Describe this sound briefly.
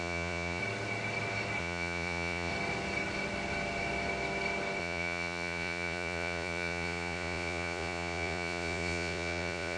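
An engine running steadily: an even mechanical drone made of several constant tones.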